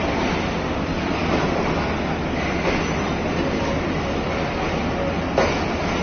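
Train of Pakistan Railways passenger coaches rolling along the platform line, a steady rumble of wheels on rails, with one sharp clack about five seconds in.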